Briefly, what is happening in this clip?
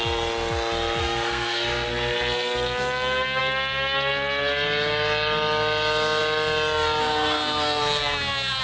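DLE 130cc two-stroke twin-cylinder gas engine and propeller of a large-scale Extreme Flight Extra 300 RC plane in flight.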